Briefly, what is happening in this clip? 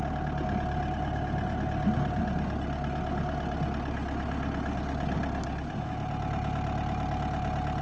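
Tractor engine running steadily.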